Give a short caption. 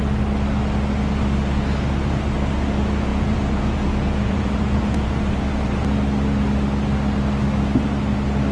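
A machine running with a steady low hum, several low tones held unchanged, with no rise or fall.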